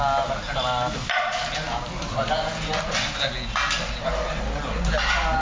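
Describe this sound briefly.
A homa fire crackling and sizzling, with scattered clinks of metal ritual vessels and a couple of brief snatches of voice early on.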